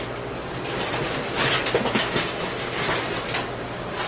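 Paper fast-food wrapper rustling and crinkling as it is handled, in a few short spells.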